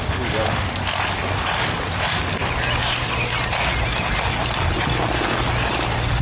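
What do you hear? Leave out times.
Hoofbeats of a cutting horse on arena dirt as it darts and turns to hold a calf.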